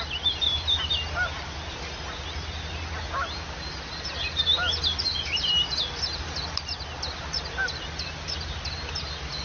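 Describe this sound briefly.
Outdoor bird chorus: many small songbirds chirping high and quick throughout.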